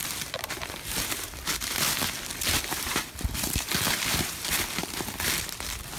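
Footsteps pushing through dry undergrowth: leaves, grass and twigs crackling and rustling underfoot and against the legs in irregular, closely spaced bursts.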